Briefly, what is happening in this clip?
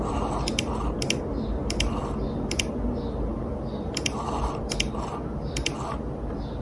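About a dozen sharp clicks at irregular intervals, each a quick double click, over a low steady hum.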